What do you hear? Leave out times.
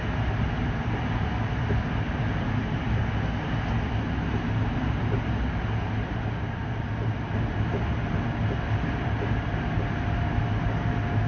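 Chinese high-speed train heard from inside the passenger car while running along the line: a steady rumble and hum, with faint whining tones that drift slowly upward in pitch.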